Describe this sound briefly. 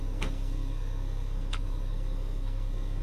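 Semi truck's diesel engine idling steadily, heard from the cab.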